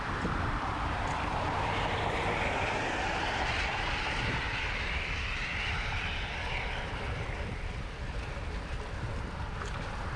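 Wind buffeting a chest-mounted action-camera microphone on a moving bicycle, a steady rumble, with a passing motor vehicle swelling and fading from about two seconds in to about seven.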